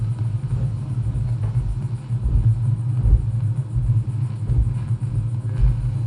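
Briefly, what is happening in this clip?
A steady low rumble with a hiss over it, playing from the launch livestream on a computer.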